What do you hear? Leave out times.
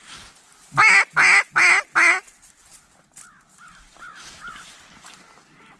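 Mallard duck call blown in hen quacks.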